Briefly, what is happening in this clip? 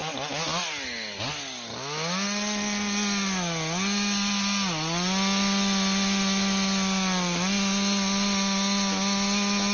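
Echo CS-620P two-stroke chainsaw cutting firewood at high revs.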